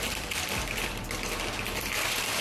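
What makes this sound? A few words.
candy wrapper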